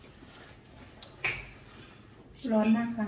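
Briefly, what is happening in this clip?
Forks and knives clinking and scraping on dinner plates as people eat.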